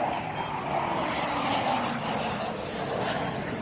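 Two military jet fighters flying past in formation, their jet engines making a steady, loud rushing noise.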